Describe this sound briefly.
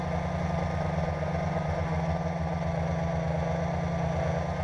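Drone's electric motors and propellers whining steadily as heard from the camera on board, with the pitch wavering slightly as the drone holds its position.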